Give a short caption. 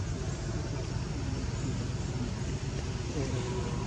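Outdoor background of a steady low traffic rumble with faint, indistinct voices.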